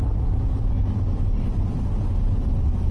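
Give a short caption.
Steady low drone of a river-bus boat's engines under way, with the rush of water and air around the open rear deck.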